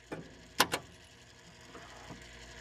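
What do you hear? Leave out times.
1976 Gottlieb Ship Ahoy electromechanical pinball machine running its game-start reset. There is a fast run of relay and stepper-unit clacks.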